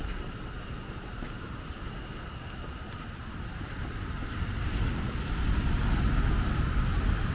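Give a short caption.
Chorus of night insects trilling steadily in a high, pulsing band, several of them at slightly different pitches.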